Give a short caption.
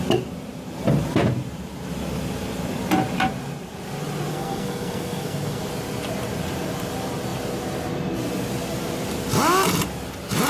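Sharp metal clicks and knocks from hand work on a Hemi V8 engine's bottom end (crankshaft, connecting rods and rod caps), over a steady mechanical hum.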